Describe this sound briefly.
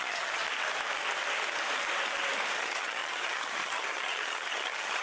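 Sustained applause from a large audience of schoolchildren and teachers clapping together, steady and unbroken.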